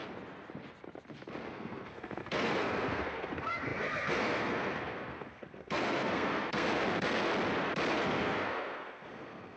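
A horse whinnies about three and a half seconds in, over a loud, noisy commotion that swells twice, from a film riot scene soundtrack.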